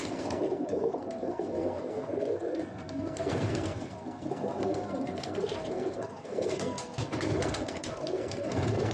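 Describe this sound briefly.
A flock of teddy pigeons cooing continuously in their loft, with frequent sharp flutters and claps of wings as birds take off and land.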